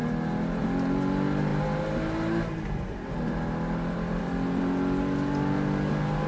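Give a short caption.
Porsche sports car engine heard from inside the cabin, pulling hard on track.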